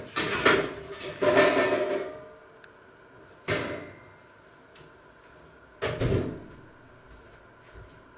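Metal baking tray clattering and rattling against the oven for about two seconds, then a single sharp clack, and about two seconds later a heavier thump of the oven door being shut.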